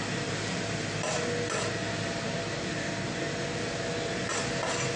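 Grated coconut being spooned into a metal bundt tin: four light taps of the spoon on the tin, a pair about a second in and another pair near the end, over a steady hiss.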